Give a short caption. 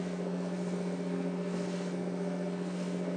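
Fishing boat's engine droning steadily under way, with a rushing hiss of spray and wind over the bow.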